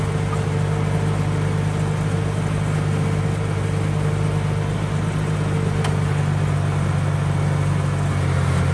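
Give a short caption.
Rice harvester engine running steadily at an even speed: a loud, low, continuous drone.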